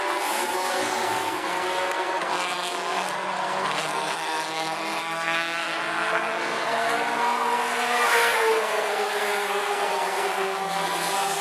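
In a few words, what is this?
race truck engine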